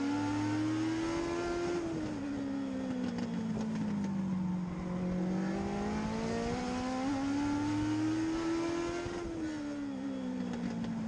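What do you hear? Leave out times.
Race car engine heard from inside the cockpit.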